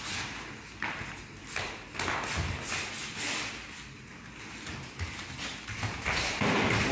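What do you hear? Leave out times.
Thuds from taekwondo sparring: kicks and bare feet striking padded protectors and foam mats.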